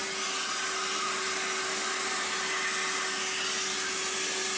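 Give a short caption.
Numatic Henry vacuum cleaner running steadily, a motor hum over rushing air, as its hose nozzle sucks dust from under a sewing machine bed.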